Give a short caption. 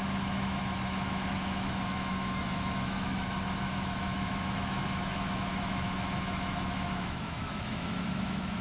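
Large engine of harvest machinery running steadily at a constant speed.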